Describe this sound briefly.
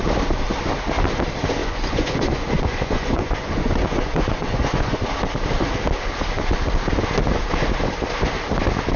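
Passenger train coach running at speed, heard through an open window: a steady rush of noise with a dense, irregular clatter of the wheels over the rails.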